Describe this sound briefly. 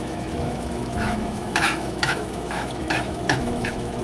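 Glass noodles in sauce sizzling and bubbling in a pan, stirred with chopsticks and a plastic slotted spatula. Over the steady hiss.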